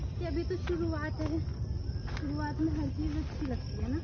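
People talking quietly and indistinctly, over a steady high-pitched hiss of insects in the grass and low rumble.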